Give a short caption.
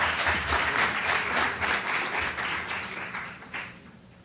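Audience applauding an award winner.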